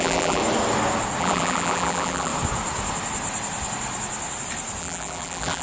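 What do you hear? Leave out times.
Insects buzzing in a steady, high-pitched, unbroken drone.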